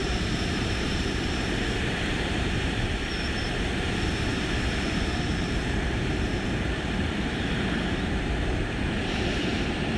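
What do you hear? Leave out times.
Steady roar of rushing air over a helmet camera's microphone in skydiving freefall.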